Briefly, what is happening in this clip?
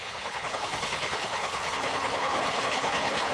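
Electric passenger train passing at speed.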